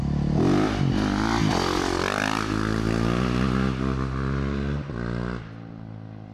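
Yamaha WR450's four-stroke single-cylinder engine running loud: the throttle is blipped a couple of times, then held steady. Near the end it drops back to a much quieter idle.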